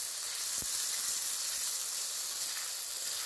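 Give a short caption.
Dung beetles sizzling in hot oil in a steel wok while a spatula stirs them.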